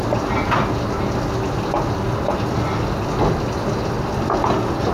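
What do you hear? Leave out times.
Knife with an M390 steel blade cutting meat and potatoes on a plastic cutting board: irregular sharp knocks of the blade striking the board, over a steady background hum.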